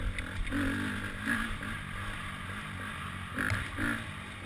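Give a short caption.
Dirt bike engine revving up and down as the throttle is worked over rough singletrack, with clatter from the bike over rocks and a few sharp knocks.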